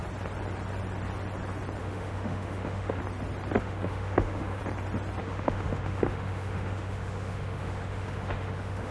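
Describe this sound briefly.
Steady low hum and hiss of an old optical film soundtrack, with faint short clicks scattered irregularly through it.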